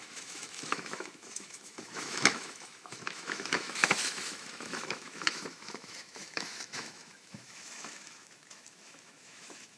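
Tissue paper and a paper gift bag crinkling and rustling as a dog noses and digs into the bag, with sharp crackles. The rustling is busiest in the first half and dies away near the end.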